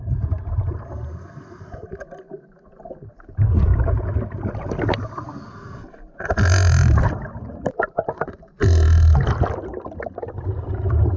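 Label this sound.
air bubbles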